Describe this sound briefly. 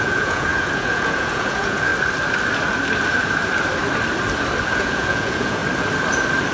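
Fountain water splashing and running steadily into its basin, with a steady high-pitched whine held throughout.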